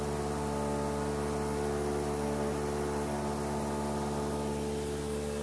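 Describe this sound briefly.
Light single-engine propeller airplane's piston engine and propeller droning steadily at climb power after takeoff, heard from inside the cabin.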